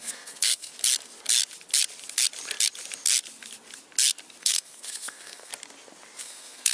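Hand ratchet wrench clicking in short bursts, about two a second, as it tightens the flywheel bolts onto the crankshaft of a Toyota VVT-i engine. The bursts stop about five seconds in, with one more near the end.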